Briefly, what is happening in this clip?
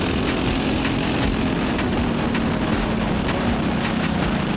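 Cadet four-stroke go-kart engine running at a steady pitch.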